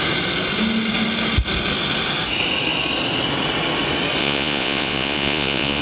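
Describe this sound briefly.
Scale RC truck's hydraulic crane working: a steady mechanical whirring with a high whine, over the general noise of a busy exhibition hall.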